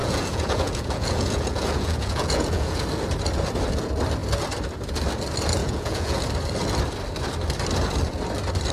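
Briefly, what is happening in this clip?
Empty steel barrel rolling on a hard floor: a steady low rumble, full of small rattles and knocks.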